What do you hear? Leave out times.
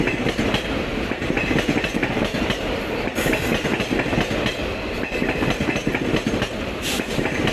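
Indian Railways express passenger coaches rolling past close by, their wheels clattering over rail joints in a continuous clickety-clack over a rumble.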